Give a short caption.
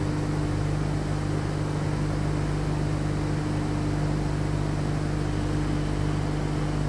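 Steady hiss with a low electrical hum, unchanging throughout, the noise floor of an old film transfer; no tool or carving sounds stand out.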